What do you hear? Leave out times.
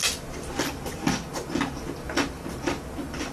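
Close-miked chewing of crispy fried bread sticks: wet mouth smacks and soft, scattered crunches.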